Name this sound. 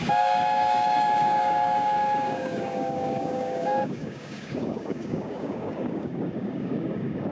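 steam locomotive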